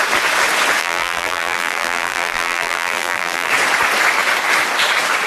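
Audience applauding in a lecture theatre at the end of a talk, many hands clapping steadily; it rises quickly at the start and stays loud.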